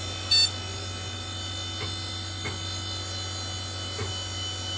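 Open desktop PC running, with a steady hum and high whine from its cooling fans and spinning hard disk drive. The hard disk is noticeably loud. A single short, loud beep comes about half a second in, and a few faint clicks follow.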